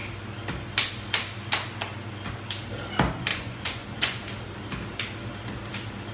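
Hands slapping and patting a block of wet clay into shape on a bench: a dozen or so sharp slaps at an irregular pace, over a steady low hum.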